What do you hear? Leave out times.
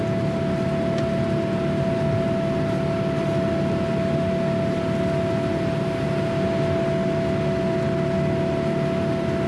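Cabin noise of a Boeing 787 Dreamliner climbing out after takeoff.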